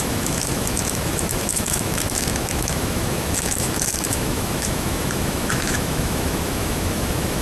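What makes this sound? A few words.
plastic bag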